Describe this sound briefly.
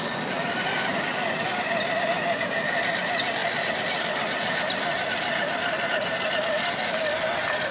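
Electric drive motor and gears of a radio-controlled scale crawler whining as it drives through mud, the pitch wavering with the throttle.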